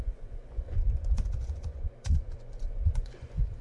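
Typing on a computer keyboard: an irregular run of key taps, a few of them louder than the rest.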